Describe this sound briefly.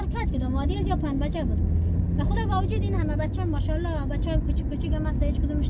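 A car driving, heard from inside the cabin: a steady low road and engine rumble under a person's voice that runs almost the whole time.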